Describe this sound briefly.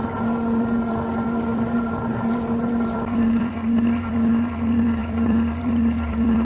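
Long 40 mm-shank boring bar cutting a bore in 4140 steel on a bed mill.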